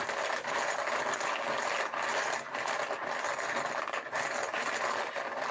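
Draw chips rattling and clattering continuously as they are shaken and mixed in a tub before one is drawn at random.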